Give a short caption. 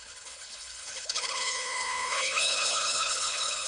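High-revving brushless electric motor and propeller of an RC outrigger boat whining at full throttle, a 4480 kV motor meant for 3S being run on a 4S pack.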